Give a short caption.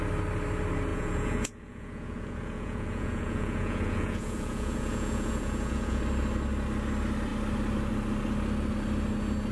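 Mack MP7 diesel engine idling steadily, heard from inside the truck's cab.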